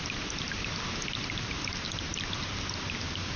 Faris Caves, Kanopolis, Kansas - Outside the Caves
About six feet from the entrance to the center cave, a rivulet runs past. A fly buzzes nearby a couple of times. Birds, wind and cicadas can also be heard from outside. Stereo mics (Audiotalaia-Primo ECM 172), recorded via Olympus LS-10.
KS, USA, 3 September 2017